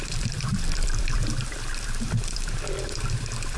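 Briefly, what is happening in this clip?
Seawater sloshing and gurgling around an underwater camera just below the surface, heard as an uneven low rumble with scattered faint ticks and clicks.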